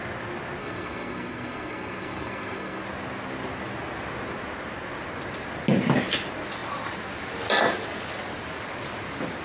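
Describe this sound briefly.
Stainless steel mixing bowls and utensils briefly clattering and knocking as whipped cream is portioned out.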